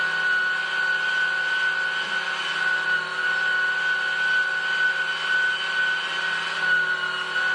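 Electric meat grinder running steadily with a high whine, mincing chicken liver.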